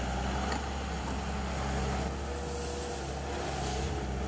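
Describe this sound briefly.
Diesel engine of a 2007 Bobcat T250 compact track loader running steadily at working speed as the machine drives and lifts its bucket.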